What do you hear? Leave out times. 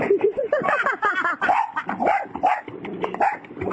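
Boxer puppy yelping and whining in a swimming pool while it splashes about, with water splashing around it.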